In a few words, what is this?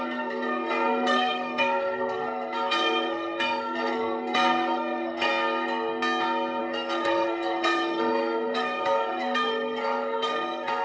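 church bell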